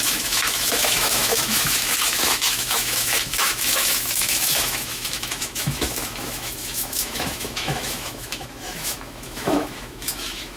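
Plastic packaging wrap crinkling and rustling as it is pulled off an item, dense for the first half with a sharp crackle about three seconds in. It then thins to scattered clicks and handling noises.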